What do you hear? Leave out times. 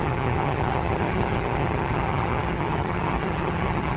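Onboard running noise of a Seibu 2000 series electric train, heard from inside its motor car: steady wheel-on-rail rumble with the hum and whine of the field-chopper-controlled traction motors and gears, holding an even pitch.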